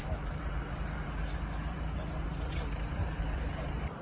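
A motor vehicle's engine idling with a steady low hum, with people talking in the background.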